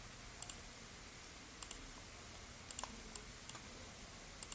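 Computer mouse button clicks, several of them quick press-and-release doubles, about six spaced irregularly over a few seconds against faint room hiss.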